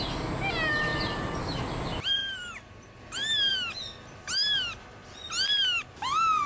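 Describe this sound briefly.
Very young kittens mewing.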